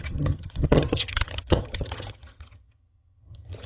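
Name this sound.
plastic bag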